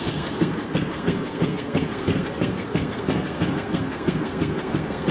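Homemade rotary subwoofer, a motor-driven fan mounted in a wall panel, running on a 3 Hz sine wave. The 3 Hz tone itself is too low to hear, so what is heard is a fast, even mechanical clatter as the blades and the shaking panel rattle.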